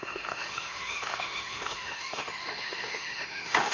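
Axial SCX24 Gladiator mini RC crawler's small electric motor and gears whining, the pitch wavering up and down with the throttle as it climbs loose gravel. Near the end comes a short clatter as the truck tips over onto its roof.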